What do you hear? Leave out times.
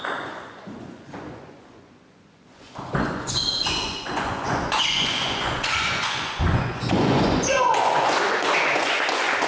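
Celluloid-type table tennis ball clicking off the bats and the table during rallies: a string of sharp, quick knocks with short pauses between points.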